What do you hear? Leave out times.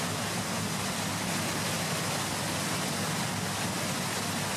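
Steady rain falling, an even, unbroken hiss with no thunder.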